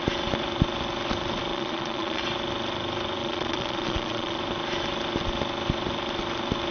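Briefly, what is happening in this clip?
Old, scratched film's soundtrack noise: a steady hiss and hum with several held tones, broken by irregular crackles and pops.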